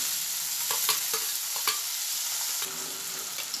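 Chopped tomato sizzling as it hits hot oil with peanuts and spices in a metal kadhai. The sizzle starts suddenly and eases a little near the end, with a few sharp clinks of a metal spoon stirring the pan about a second in.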